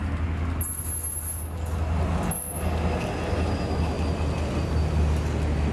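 Renfe Class 334 diesel locomotive hauling a Talgo train past at close range: a steady low engine drone over the rumble of wheels on rail as the coaches roll by. Two brief high-pitched wheel squeals come about a second in and about two and a half seconds in.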